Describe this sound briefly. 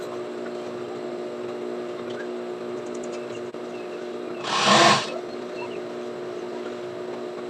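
JUKI industrial sewing machine: the motor hums steadily.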